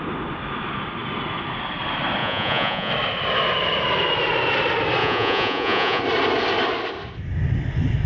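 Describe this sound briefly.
AV-8B Harrier II jets flying overhead, a loud jet-engine roar with a whine that slowly falls in pitch as they pass. The sound is two flyover recordings spliced together.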